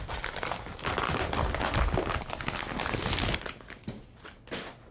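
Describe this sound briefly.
Yellow padded paper mailer being torn open by hand.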